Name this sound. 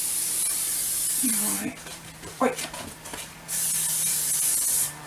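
hairspray can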